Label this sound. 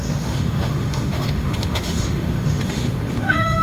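cat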